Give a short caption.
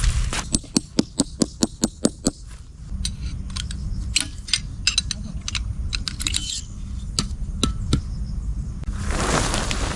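A rapid run of about ten sharp strikes, a tent peg being hammered into hard ground.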